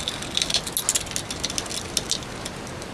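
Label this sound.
small parts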